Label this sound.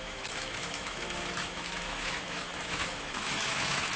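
plastic bag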